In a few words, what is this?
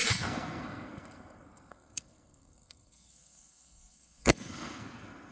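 shotgun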